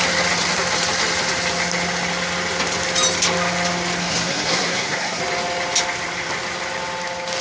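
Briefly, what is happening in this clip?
Tow vehicle's engine running with tyres crunching over gravel as it pulls a sailboat on a trailer.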